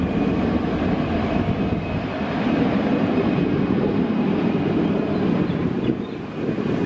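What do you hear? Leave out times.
Airbus A320 jet engines spooling up to take-off thrust.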